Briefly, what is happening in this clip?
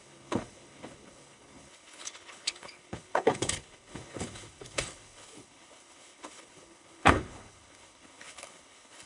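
Camping gear being handled and packed into a 4WD: scattered knocks, clacks and thuds of gear being moved and set down.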